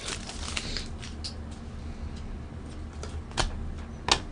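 Trading cards handled and flipped through by hand: quiet soft slides and small ticks of cardstock, with two sharper clicks near the end. A brief crinkle of the foil pack wrapper comes in the first second.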